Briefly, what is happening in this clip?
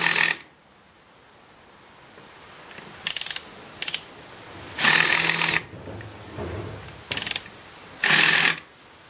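Ryobi 18V cordless drill in low gear driving a half-inch lag bolt into a 4x6 with no pilot hole.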